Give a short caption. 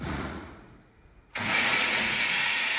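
Power drill with a hole saw cutting into a board, run in three spurts.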